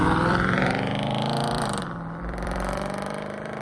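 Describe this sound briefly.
A car accelerating hard away.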